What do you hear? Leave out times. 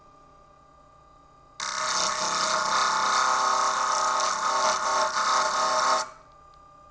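Jewel Tool grinder's spinning disc grinding fired enamel glass off the top of a silver champlevé pendant, in two passes.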